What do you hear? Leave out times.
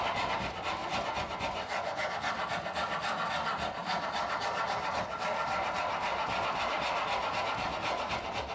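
Wood rasp worked in quick back-and-forth scraping strokes along the edge of a cambará table leg, chamfering it diagonally.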